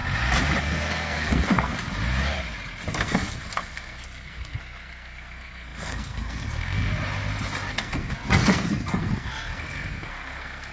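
Off-road jeep engine revving up twice under load as the jeep climbs over a sedan, with a few sharp knocks about three and eight and a half seconds in as it comes down on the car's body.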